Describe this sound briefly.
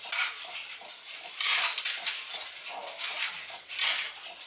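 Brass parts of a Gustav Becker clock movement clinking and clattering as the movement is taken apart by hand, with levers and steel arbors lifted off and set down on the bench. The clinks come singly and irregularly.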